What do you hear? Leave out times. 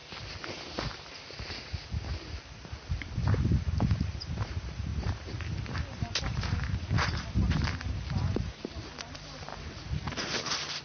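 Footsteps on a dirt road with wind gusting on the microphone, uneven low rumbling, and scattered sharp clicks.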